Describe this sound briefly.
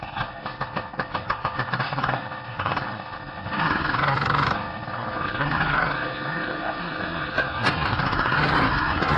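Rental go-kart's engine heard on board.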